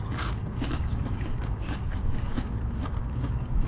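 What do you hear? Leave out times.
Chewing and biting into crispy fried chicken wings, with scattered crunches.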